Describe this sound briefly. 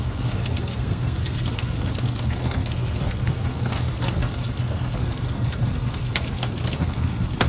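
Steady ambient background track for sleep: a continuous low rumble under an even hiss, with scattered irregular crackles and ticks throughout.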